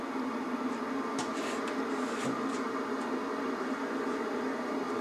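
Static hiss from the speaker of a 1960s Marconi 11-inch portable vacuum-tube TV tuned to a channel with no usable signal, a steady rushing noise. A few light clicks from its tuning knobs come through it, about one and a half seconds in and again near the end.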